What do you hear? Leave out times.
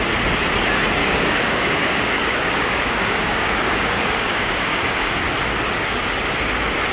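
Small waves breaking and washing up a sandy beach.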